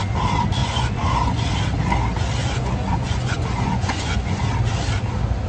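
Wooden hand plane scraping shavings off a block of hard peanut brittle in repeated short strokes, about two a second, stopping about five seconds in, over a steady low rumble.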